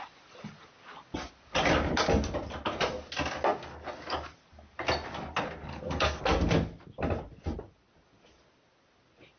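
A door being handled and shut, with a run of knocks, clatter and rattling that stops abruptly about seven and a half seconds in.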